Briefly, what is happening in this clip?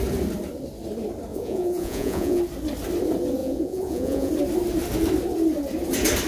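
A flock of Koros Tumbler pigeons cooing, many birds overlapping in a continuous low warble, with a few short sharp clicks here and there.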